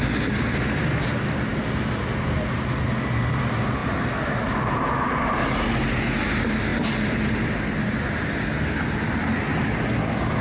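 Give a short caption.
Road traffic: a steady low engine hum with vehicles passing.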